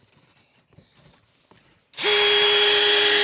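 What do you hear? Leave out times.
A power drill driving screws into drywall.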